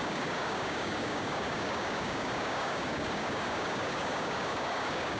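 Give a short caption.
Steady rush of wind over the microphone of a camera on a motorcycle riding at highway speed. It is an even, unbroken roar that covers any engine or tyre sound.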